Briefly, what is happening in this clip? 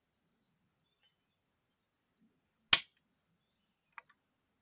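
Small birds chirping faintly.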